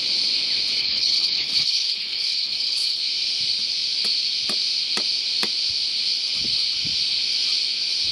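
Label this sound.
hammer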